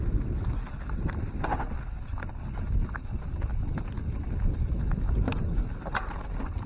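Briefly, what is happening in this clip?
Wind buffeting the microphone of a mountain bike descending a rough singletrack, with the bike rattling over the trail and frequent sharp knocks from wheels striking roots and rocks.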